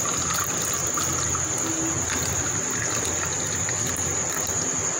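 Cooled tea poured from a jug into a glass over ice cubes: a faint steady trickle of liquid, against a faint steady high-pitched whine.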